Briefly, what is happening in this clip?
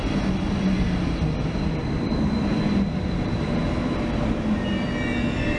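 ICE 3 high-speed electric train (class 403) rolling slowly into the platform with a steady rumble.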